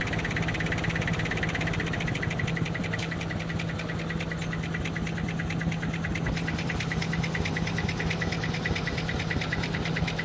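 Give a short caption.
Automatic 4-lane facial tissue folding machine running steadily.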